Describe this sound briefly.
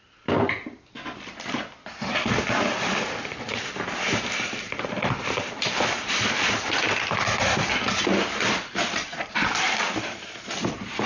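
A cardboard shipping box being opened by hand: the tape is pulled and the flaps scrape and fold back. Brief handling noises come first.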